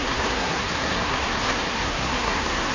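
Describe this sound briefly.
Steady rain falling, with low rolls of thunder through it.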